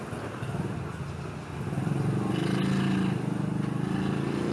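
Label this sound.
motorbike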